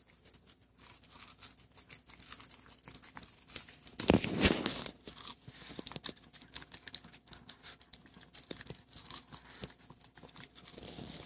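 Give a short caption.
Shih Tzu gnawing kernels off a hand-held cob of corn on the cob: a steady run of small crunches and clicks of teeth on the cob.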